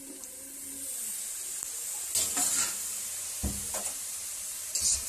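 Greens sizzling with a steady hiss in a steel wok once its metal lid comes off, with a sharp click, metal clatter and a thump of lid and pan, then a spatula scraping the wok near the end.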